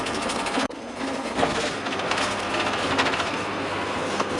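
Metal cabinets and equipment rattling and jingling in the back of an ambulance, over a steady hum.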